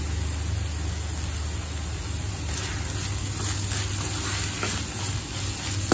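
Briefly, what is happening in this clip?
Grated raw mango tempering sizzling in an iron kadai.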